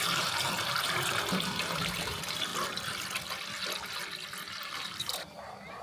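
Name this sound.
pouring water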